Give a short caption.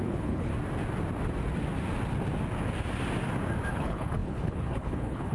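Wind buffeting the microphone of a camera on a moving bicycle: a steady, loud rumble of wind and road noise.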